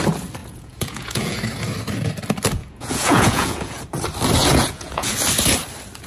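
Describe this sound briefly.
Cardboard shipping box being cut open and unpacked.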